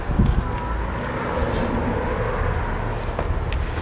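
Soft footsteps on wet concrete and mud, over a steady low rumble of background noise.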